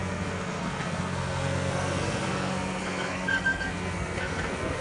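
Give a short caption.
Claas Axion tractor engine running steadily under load while pulling a Horsch Terrano 4 FX tine cultivator through the soil.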